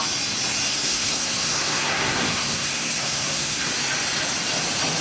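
Cantilever single-twist wire stranding machine running at speed: a steady, loud whirring hiss that does not change.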